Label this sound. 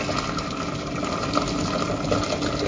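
pouring water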